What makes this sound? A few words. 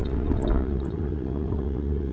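drone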